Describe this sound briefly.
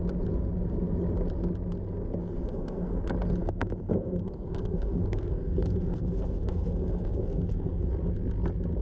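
Cyclocross bike being ridden over rough off-road ground: a steady, loud rumble of tyres and drivetrain, with scattered clicks and knocks from the bike jolting over bumps.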